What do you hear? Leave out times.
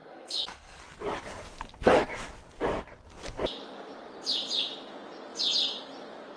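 A series of different animal and bird calls, one after another, with many short high chirps.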